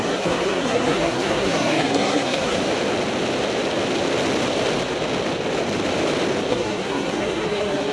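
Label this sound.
wind noise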